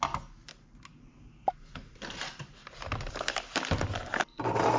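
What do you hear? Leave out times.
A paper bag of coffee beans rustles, with light clicks and clatter.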